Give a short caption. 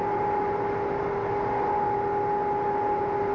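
A machine running with a steady hum at one constant pitch, unchanging throughout.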